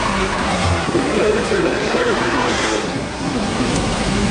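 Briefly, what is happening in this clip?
Porsche 911 engine revving as it pulls away, its pitch dipping and climbing.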